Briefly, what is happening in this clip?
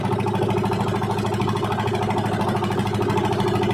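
Small wooden fishing boat's engine running steadily under way.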